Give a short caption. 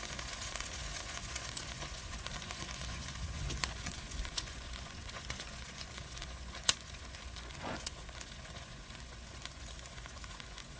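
Marinated pork belly barbecue skewers sizzling on an electric grill: a steady hiss with occasional sharp clicks.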